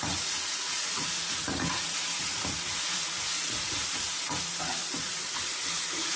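Chopped onions sizzling in hot oil in a kadai as a stainless-steel ladle stirs them, with the ladle now and then scraping and clicking against the pan. The sizzle is a steady hiss, and the stirring stops near the end.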